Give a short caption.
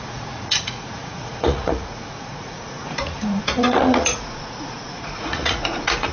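Metal ladle and cutlery clinking against a pot and dishes: a scattering of separate clinks and knocks.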